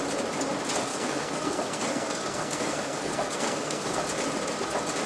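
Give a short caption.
RISO 9050 production printer running a duplex print job: paper feed and transport clatter with rapid clicks over a steady whine.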